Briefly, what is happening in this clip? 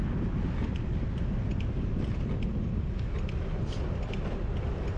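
Strong wind buffeting a GoPro 10's microphone on a moving bicycle: a steady low rumble, with road traffic passing.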